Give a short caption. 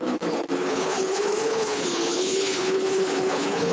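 Drag race cars doing burnouts.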